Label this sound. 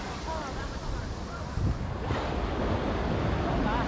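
ocean surf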